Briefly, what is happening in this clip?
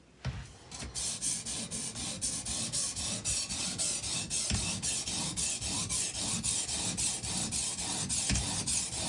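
Edge Pro Apex sharpener's 220-grit stone rasping back and forth along a chef's knife edge in quick, even strokes, sharpening the edge at 21 degrees after the blade was thinned.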